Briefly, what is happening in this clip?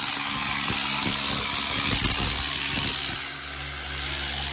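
Diesel engines of a Swaraj 855 FE and an Indo Farm 3055 tractor running steadily under heavy load as the two tractors pull against each other.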